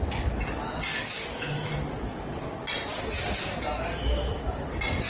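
Soft rustling swishes, several in a row, as long hair is handled and wound around a flat iron, over a low steady room rumble.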